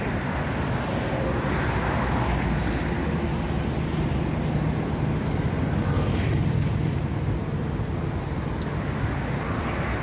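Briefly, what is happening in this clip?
Steady road traffic noise from passing cars, swelling and fading as vehicles go by.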